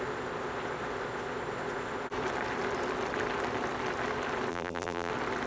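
Chicken in a Coca-Cola and soy sauce liquid bubbling and popping at a steady boil in an uncovered pan, reducing toward a thick gravy, over a steady hum. The sound briefly drops out about two seconds in.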